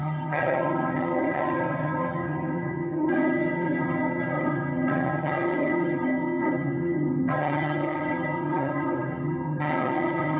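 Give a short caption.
Church bells swinging and ringing, heard close up inside the belfry.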